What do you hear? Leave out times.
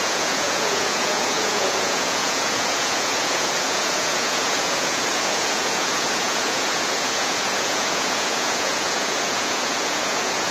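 Muddy floodwater cascading down a flight of stairs: a loud, steady rush of water.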